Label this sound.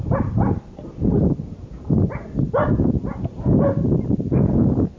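puppy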